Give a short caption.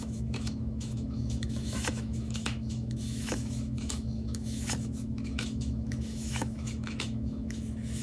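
Magic: The Gathering cards being handled and flipped in the hand, one card slid from the front of the stack to the back.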